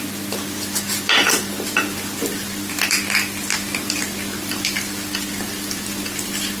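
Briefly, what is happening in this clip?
Light wooden clicks and knocks from the pegs of a wooden dog treat-puzzle board as a puppy noses and pulls them out of their holes, with soft chewing of the treats it finds.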